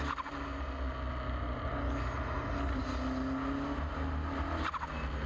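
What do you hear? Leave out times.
KTM X-Bow's turbocharged 2.0-litre four-cylinder engine heard from the open cockpit at racing speed. Its pitch climbs and drops again and again as it pulls through the gears and slows for corners.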